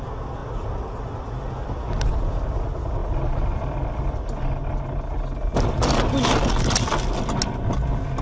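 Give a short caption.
Dashcam recording of a car driving on a wintry highway: a steady low road and engine rumble inside the cabin.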